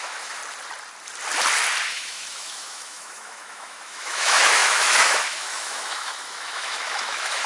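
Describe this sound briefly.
Small sea waves lapping on a sandy shore: a steady wash, with three short louder surges as waves break.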